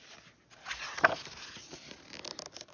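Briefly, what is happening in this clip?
Paper rustling and sliding as the pages of a picture book are turned by hand, in two bursts.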